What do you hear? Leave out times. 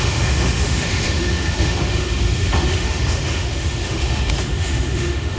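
DB electric locomotive hauling a freight train past.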